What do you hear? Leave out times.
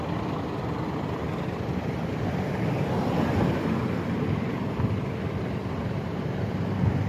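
Road traffic: engines of slow-moving vehicles running steadily.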